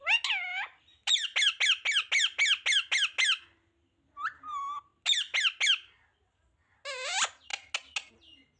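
Indian ringneck parakeet calling in high, wavering squawks: a quick run of about eight repeated calls, a pause, a few more calls, then a falling call followed by several short clicks, and rising calls near the end.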